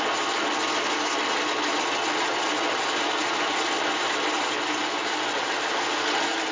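Older metal lathe running under power while a boring bar takes a fine finishing cut inside a metal tube to enlarge the bore: a steady machine whine with a faint high tone, easing off near the end.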